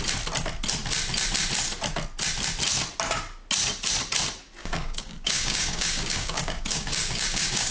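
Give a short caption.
Olympia manual typewriter being typed on: its keys strike in fast runs of sharp clacks with short pauses between them.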